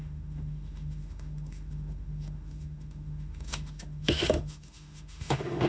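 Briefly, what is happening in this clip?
Hands handling a satin ribbon and a roll of double-sided tape: a few short rustles and clicks.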